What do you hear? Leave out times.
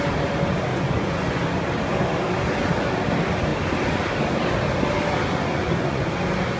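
A moving vehicle's engine and road noise heard from on board, with wind rushing past, steady throughout with a faint wavering whine.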